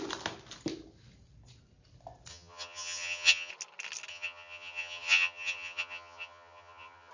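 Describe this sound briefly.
Masking tape and wrapping being peeled and torn off a painted steel lantern: crinkling, tearing and sharp snaps of tape.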